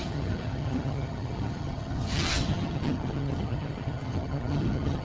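Diesel locomotive approaching slowly, its engine a steady low rumble, with a short hiss about halfway through.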